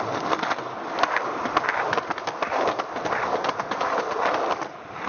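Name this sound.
skateboard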